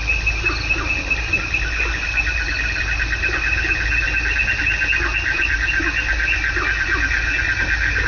南投縣, 埔里鎮桃米巷 - Flow and Frog sounds
Flow and Frog sounds
Puli Township, 桃米巷16號, 17 May 2016, 20:50